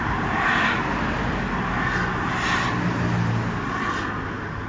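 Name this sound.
traffic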